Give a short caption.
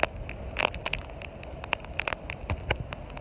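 Storm wind rumbling on the microphone, with irregular sharp crackles and clicks of rain striking the vehicle.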